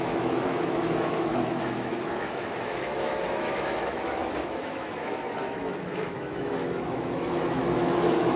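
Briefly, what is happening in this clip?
A pack of super late model race cars running at speed, their V8 engines droning together and rising and falling in loudness as the cars pass.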